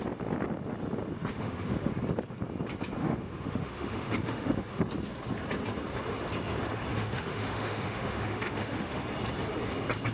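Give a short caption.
Narrow-gauge electric tram running along the track: a steady rumble with scattered clicks from the wheels and rail joints.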